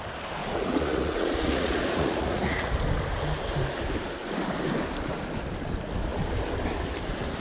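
Strong gusty wind blowing and buffeting the microphone, a steady rushing with an uneven low rumble that swells about half a second in.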